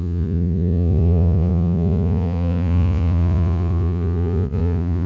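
Engine accelerating hard through the gears, heard from inside a car: its pitch climbs steadily, drops with an upshift about two and a half seconds in, then climbs again.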